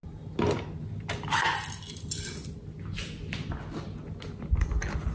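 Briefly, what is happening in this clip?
Small plastic toy containers being handled, opened and emptied.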